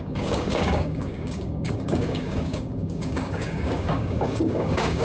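Shopping bags rustling and crinkling as items are dug out of them by hand, with a couple of louder handling knocks near the end.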